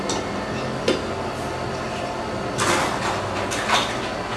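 A serving spoon scraping and knocking in a rice cooker's inner pot as cooked rice is scooped onto a plate: a sharp click about a second in, then two short scrapes near the end, over a steady low hum.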